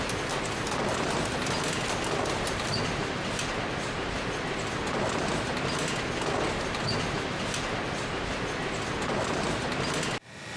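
Bread-factory production-line machinery running: a steady mechanical clatter with repeated sharp clacks about every second. Near the end it cuts off suddenly to a quieter, steady machine hum.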